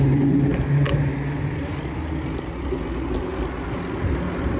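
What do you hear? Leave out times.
Road traffic on a busy multi-lane road: cars going by in a steady rumble.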